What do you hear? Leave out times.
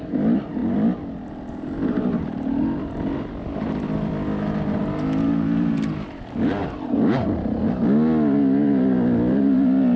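Dirt bike engine revving up and down continually as it climbs a snowy trail.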